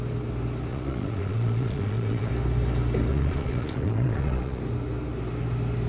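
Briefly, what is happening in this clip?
Steady low hum of a running household appliance with a watery rushing noise over it, and a few faint clicks.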